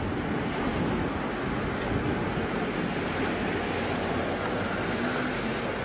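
Steady rushing wind and sea noise buffeting the microphone, an even hiss and rumble with no distinct events.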